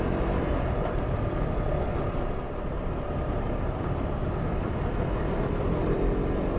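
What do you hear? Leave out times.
Motorcycle riding sound: an engine running steadily under heavy wind rush on the microphone, its pitch drifting up and down a little.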